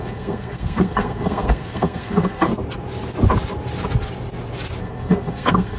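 Cloth rag rubbing finish into a wooden slab tabletop, giving short, irregular squeaks and scuffs as it is pushed back and forth, over a faint steady hum.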